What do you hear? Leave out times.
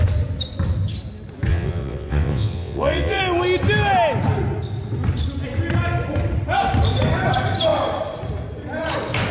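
A basketball being dribbled and played on a sports-hall wooden court: repeated ball-bounce thuds with a few sharp squeaks of trainers on the floor, under indistinct shouting from players and onlookers, all echoing in the large hall.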